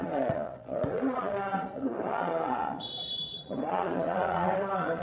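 A man's voice talking throughout, with a short steady referee's whistle blast about three seconds in, signalling the serve. Two sharp knocks come shortly after the start.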